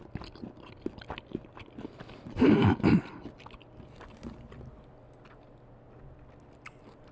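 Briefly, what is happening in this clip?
Close-miked chewing and biting of crisp fried food: a scatter of short wet clicks and crunches.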